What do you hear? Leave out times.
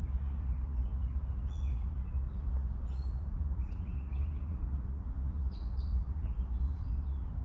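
Small birds chirping and calling again and again over a steady low rumble of outdoor background noise.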